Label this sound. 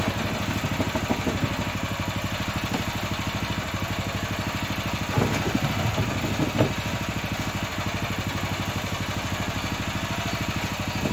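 stationary engine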